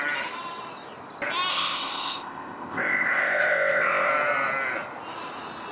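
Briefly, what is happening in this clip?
A flock of sheep bleating: many separate wavering calls, one after another and sometimes overlapping.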